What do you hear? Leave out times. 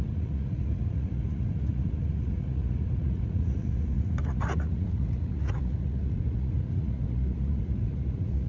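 Steady low rumble of engine and airflow noise inside an Airbus A320's passenger cabin on final approach.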